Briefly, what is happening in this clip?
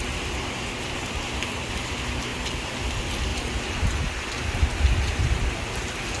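Steady rain falling on wet ground and roofs.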